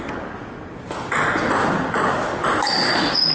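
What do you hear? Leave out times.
Table tennis rallies: the ball clicking off the bats and bouncing on the table in quick, uneven succession, with short high squeaks between some strokes.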